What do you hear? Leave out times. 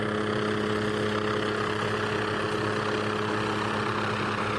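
MD 500-series light turbine helicopter flying low overhead: a steady rotor and engine drone with a held low hum, growing a little louder as it comes closer.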